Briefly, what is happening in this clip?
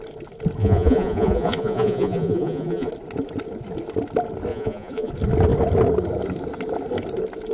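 Underwater scuba breathing.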